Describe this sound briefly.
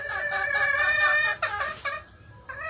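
Flock of young poultry calling loudly: overlapping drawn-out calls, a short lull.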